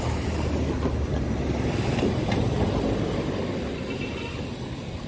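A car passing close beside a moving bicycle: a low traffic rumble that swells to a peak about two seconds in and then fades, mixed with wind rumbling on the microphone.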